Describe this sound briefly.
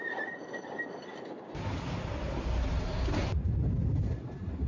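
Trams running on their rails in a run of short clips.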